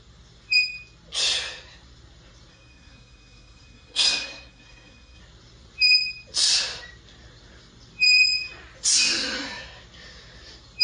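A man's sharp, forceful breaths on each rep of heavy EZ-bar curls, about every two to three seconds, with a short high metallic clink between them.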